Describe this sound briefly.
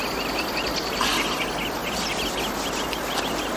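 Outdoor ambience of small birds chirping many short, quick notes over a steady hiss.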